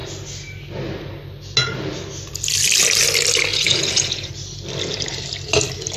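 Milk poured from a jug into a glass blender jar, splashing and gurgling as the jar fills, loudest from about two and a half seconds in. A short knock about one and a half seconds in.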